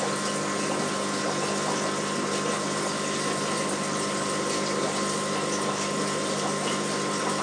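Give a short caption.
Aquarium filtration running steadily: a constant hum with a few fixed tones under a soft hiss of moving water, unchanging throughout.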